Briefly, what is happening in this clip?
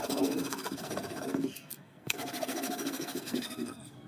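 Pneumatic brad nailer firing into a wooden frame, about a dozen sharp shots in quick clusters.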